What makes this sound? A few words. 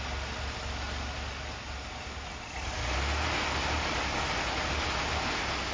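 car engine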